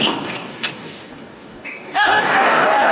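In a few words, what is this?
tennis rally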